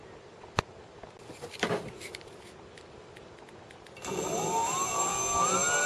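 Brushless electric hub motor spinning up on a Lyen 18-FET controller: a sudden whine starts about three and a half seconds in and climbs in pitch in steps as the throttle is opened, over a steady high-pitched tone. Before it come a single click and some handling rattles.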